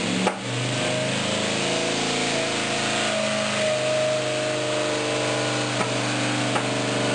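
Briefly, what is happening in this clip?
383 stroker Holden V8 with a Holley four-barrel carburettor running steadily.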